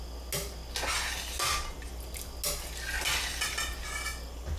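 Metal spoons clinking and scraping as ground-beef sauce is stirred in a stainless pot and seeds are scooped out of a cooked spaghetti squash onto a plate. There are several sharp knocks, the loudest about one and a half seconds in.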